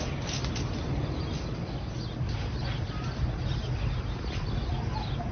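Rural garden ambience: a steady low rumble with faint, scattered bird chirps.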